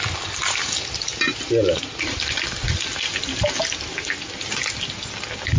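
Battered chicken pieces sizzling as they deep-fry in oil in a steel wok. Many short clicks and scrapes come from a metal spatula working the pieces against the wok.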